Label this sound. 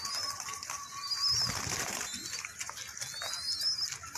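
zebra dove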